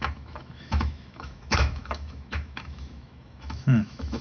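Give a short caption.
Irregular small clicks and taps as a Piko BLX flight controller board is pressed down onto the metal standoffs of a carbon-fibre frame. Its mounting holes are a very tight fit on the standoffs.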